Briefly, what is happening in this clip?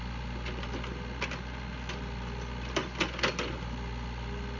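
Yanmar mini excavator's diesel engine running steadily while the bucket digs around a tree stump.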